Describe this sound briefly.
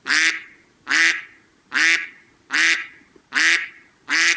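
A series of animal sounds.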